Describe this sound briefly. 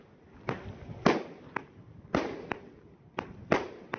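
A 260-shot fireworks cake firing.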